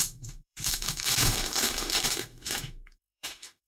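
Foil trading-card pack torn open and crinkled by gloved hands, with the cards slid out: about three seconds of crackling and rustling with many small clicks, then two faint ticks.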